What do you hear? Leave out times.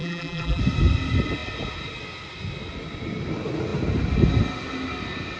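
Deutsche Bahn ICE 4 high-speed electric train passing close by, a steady electric whine over the rumble of its wheels on the track.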